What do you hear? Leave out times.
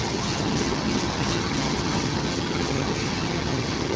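Freight cars of a Norfolk Southern mixed freight train rolling past, their steel wheels rumbling on the rails.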